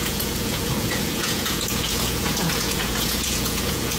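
Food cooking slowly in a pan on the stovetop, giving faint, irregular small pops and crackles, over a steady low hum.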